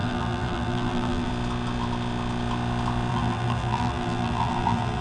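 Nespresso capsule machine's pump humming steadily as it brews espresso into a mug.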